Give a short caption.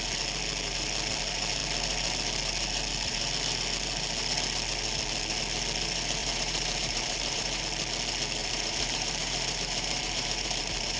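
Small electric motor driving a 3D-printed plastic gearbox and front-axle differential, giving a steady whirring gear noise.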